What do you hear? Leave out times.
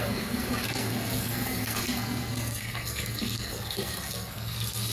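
Tap water running into a ceramic washbasin while soapy hands are rubbed and rinsed under the stream, over a steady low hum.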